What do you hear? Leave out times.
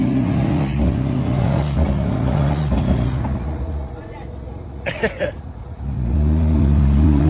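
Modified UAZ 4x4's engine revving hard under load as it crawls through deep mud.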